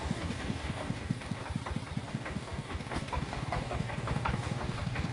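Single-cylinder diesel engine of a Kubota two-wheel walking tractor running at a steady low speed, a regular chugging beat of about six firing strokes a second.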